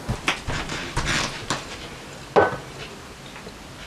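Light footsteps and soft knocks on a wooden floor, then one sharp clink of a hard object set down, with a brief high ring, about two and a half seconds in.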